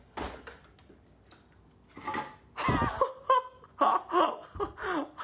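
A few dull thuds, as of something bumping a door, then a high-pitched voice in short cries and laughs, each rising and falling in pitch.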